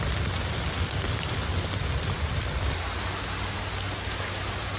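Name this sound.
rain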